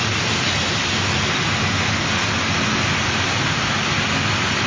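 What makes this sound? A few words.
noise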